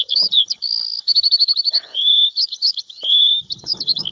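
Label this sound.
budgerigar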